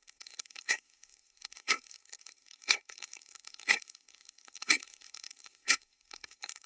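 Quartz wall clock ticking, one sharp tick each second, with faint crackles between the ticks.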